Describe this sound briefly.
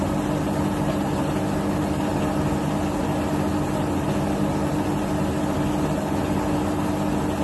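Bosch Serie 6 WAT28490NL front-loading washing machine spinning its drum at high speed on a 1400 rpm spin-only cycle: a steady motor hum that holds one even pitch.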